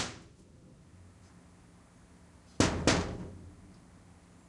Opening and closing paper sliding door 01
Opening and closing paper sliding door.
door, japanese, paper, sliding